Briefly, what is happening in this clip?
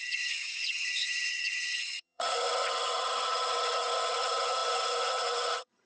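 Bandsaw running and cutting through wood, heard in short spliced pieces.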